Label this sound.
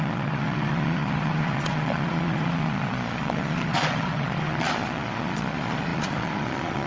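motor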